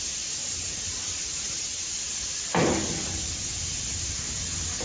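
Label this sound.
kitchen knife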